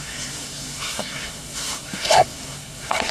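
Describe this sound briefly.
Sharp clicks and knocks of a hard camera carrying case being opened.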